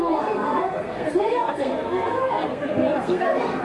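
Women talking and chattering into microphones, several voices overlapping.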